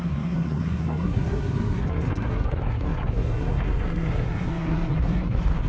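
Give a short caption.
Motorcycle engine running at a steady cruise under wind buffeting the microphone.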